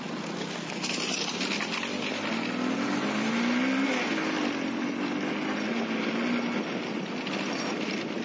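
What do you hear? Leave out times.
Motorcycle engine running under way with heavy wind noise on the microphone.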